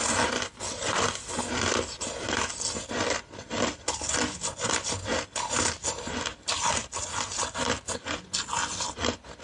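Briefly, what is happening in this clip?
Purple flavoured ice being bitten and chewed, a dense run of irregular crisp crunches.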